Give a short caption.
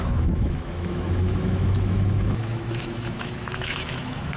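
Riding a bicycle over a brick-paved sidewalk with the camera on the rider's head: a low rumble of wind and rolling tyres under a low steady hum.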